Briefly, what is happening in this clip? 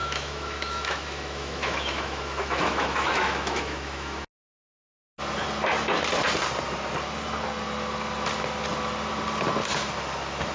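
John Deere excavator running steadily as its grapple bucket tears into and crushes a wood-frame house, with loud cracks and crashes of splintering lumber and debris.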